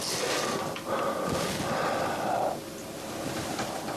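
A person's soft breath sounds close to the microphone, with one soft click about one and a half seconds in.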